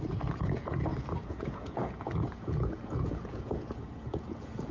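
American Molossus, a giant mastiff-type dog, licking and lapping ice cream from a plastic bowl: irregular tongue and jowl smacks, several a second.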